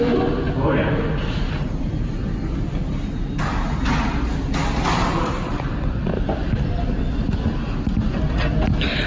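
Automated key-duplicating kiosk mechanism running with a steady low hum, and a few sharp clicks in the second half as its parts move.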